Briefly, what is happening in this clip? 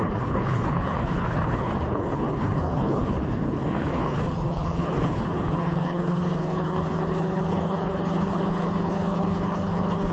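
Light aircraft's piston engine and propeller running loudly and steadily.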